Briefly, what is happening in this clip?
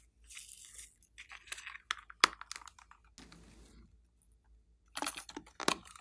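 Irregular bursts of clicking, crinkling and crackling from small slime add-ins being handled, with quiet gaps between: plastic containers knocked and handled, and glitter shaken out by hand.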